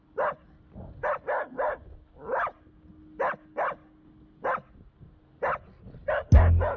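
A dog barking over and over in short, sharp barks, roughly one or two a second. About six and a half seconds in, a louder sound with deep bass starts under the last barks.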